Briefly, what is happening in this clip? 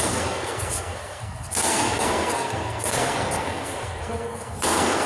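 Badminton rackets striking a shuttlecock in a doubles rally.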